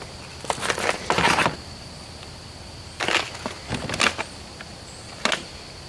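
Freeze-dried meal pouch crinkling as it is handled, in several short rustling bursts.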